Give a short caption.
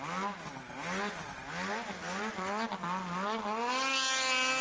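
Mountain snowmobile engine revving up and down in quick repeated bursts of throttle as the sled works across a slope in deep powder.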